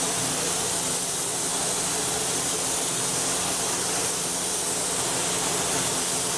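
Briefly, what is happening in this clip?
SATA gravity-feed automotive paint spray gun hissing steadily as compressed air atomises white paint.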